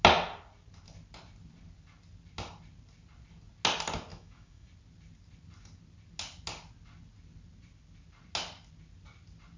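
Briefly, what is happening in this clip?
Split wood logs burning in a wood stove, crackling with irregular sharp pops and snaps.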